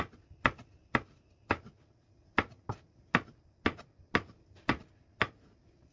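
Kitchen knife chopping eggplant into triangular chunks on a wooden cutting board: sharp knocks of the blade on the board about two a second, pausing briefly twice.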